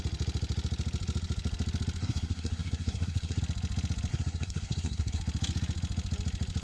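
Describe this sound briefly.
Honda XR650R dirt bike's single-cylinder four-stroke engine running with a fast, even thump as the bike rolls up and sits idling.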